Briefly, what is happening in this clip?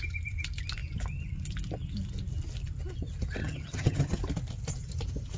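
Ducklings and goslings peeping, many short repeated calls, with two longer rapid trills, over scattered splashes and pattering and a steady low hum.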